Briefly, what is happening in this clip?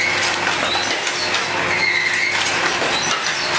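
Automatic dona pattal (paper plate and bowl) making machine running.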